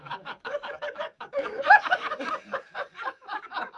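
Rapid stuttering snickering laughter, about six or seven short pulses a second, swelling louder about two seconds in.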